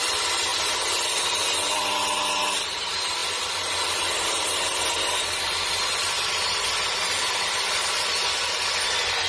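Miter saw cutting through a thick wooden beam, its motor running steadily under load with a dense, continuous noise of blade on wood.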